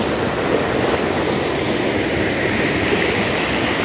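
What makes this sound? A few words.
river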